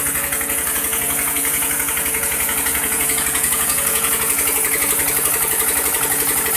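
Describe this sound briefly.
Diesel engine running steadily, driving a belt-driven tube well pump, with a heavy stream of water gushing from the pump's outlet pipe into a brick channel.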